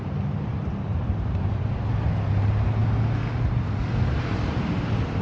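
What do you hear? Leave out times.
Road traffic going by on a multi-lane road.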